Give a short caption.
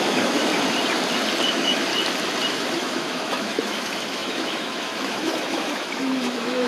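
Small waves washing against lava rocks at the foot of a sea wall.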